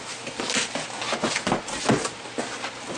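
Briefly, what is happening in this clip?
Cardboard shipping box being opened by hand: the flaps are pulled apart and bent back, with irregular scraping and rustling, scattered sharp knocks, and the crinkle of bubble-wrap packaging inside.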